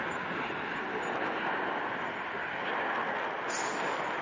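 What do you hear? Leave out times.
Jet engines of two fighter jets flying a formation display pass, a steady roar.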